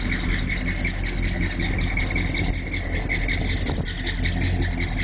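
The 455 V8 of a 1970 Oldsmobile Cutlass SX idling steadily, heard close at the exhaust outlets in the rear bumper: an even exhaust rumble, the engine "breathing".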